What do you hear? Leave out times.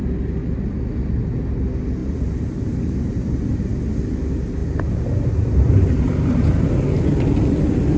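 Automatic tunnel car wash heard from inside the car: water and coloured lava foam pre-soak pouring onto the windshield over a steady rumble.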